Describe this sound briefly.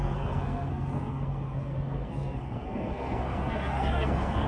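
Road traffic.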